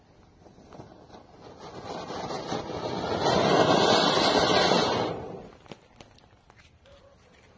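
Anar (flower-pot fountain firework) spraying sparks with a rushing hiss that swells over a few seconds, is loudest for a couple of seconds, then dies away about two-thirds of the way through.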